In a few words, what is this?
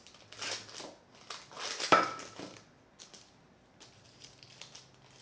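candy wrapper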